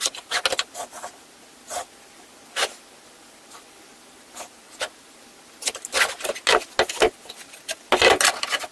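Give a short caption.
Irregular clicks, taps and light scrapes of a steel ruler and a metal try square being set down on and slid across wooden boards, with the boards being shifted on the bench.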